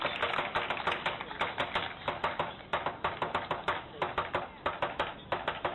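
Wooden kung fu staffs clacking against each other in a fast, uneven run of sharp strikes, several a second.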